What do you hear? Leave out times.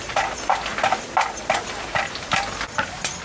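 Garlic cloves being crushed with a round hand-held stone on a wooden cutting board.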